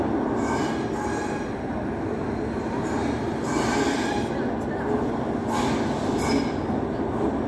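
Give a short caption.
Shatabdi Express train arriving along a station platform behind an electric locomotive: a steady rumble of wheels on rail that grows louder as the locomotive and coaches roll past.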